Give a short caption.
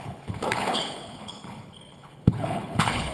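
Squash rally: the ball is struck by rackets and smacks off the walls in several sharp hits.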